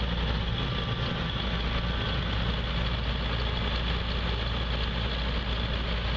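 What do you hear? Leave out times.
2011 Challenger MT645C tractor's six-cylinder diesel engine running steadily as the tractor drives past.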